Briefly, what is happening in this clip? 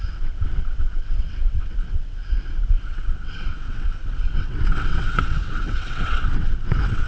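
Wind buffeting a GoPro microphone as a skier descends, with skis sliding and scraping over snow.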